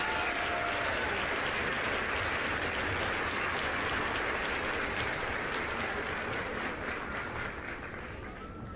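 A large crowd of football fans cheering and clapping, a dense wash of noise with a few shouted voices at the very start. It fades slowly and then cuts off abruptly near the end.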